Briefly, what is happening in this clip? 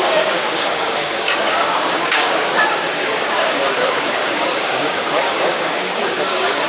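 A gouge cutting into a large wooden bowl blank spinning on a wood lathe, a steady rough hiss of shavings being peeled off, under the chatter of a crowd.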